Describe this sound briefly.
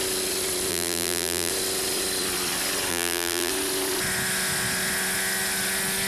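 Nitro glow engine of an RJX Extreme 50 radio-controlled helicopter running steadily with the rotor turning, during the new engine's break-in run.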